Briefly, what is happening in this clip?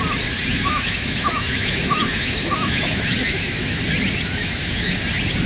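Steady high-pitched outdoor hiss.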